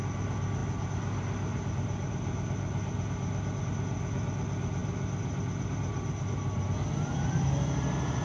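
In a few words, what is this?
diesel engine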